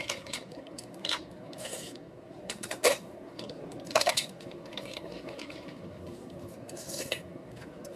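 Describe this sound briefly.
Close-up eating sounds: crunching and chewing of crisp green mango and boiled greens, with sharp clicks of chopsticks and a spoon against ceramic bowls and plates.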